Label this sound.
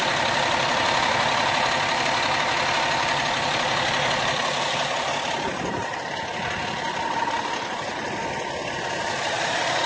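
truck engine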